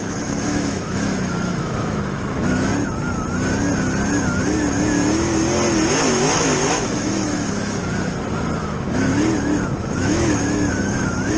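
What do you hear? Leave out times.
Two-seat Warrior dirt late model race car's engine heard from inside the cockpit as it laps a dirt track, the revs rising and falling again and again.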